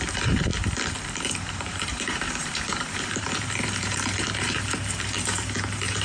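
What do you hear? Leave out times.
Steady rain falling: an even hiss made of many small drops. A low hum runs under it.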